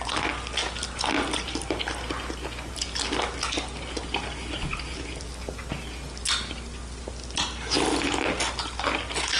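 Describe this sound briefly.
A person biting and chewing corn on the cob, with many short, irregular crunches and mouth clicks.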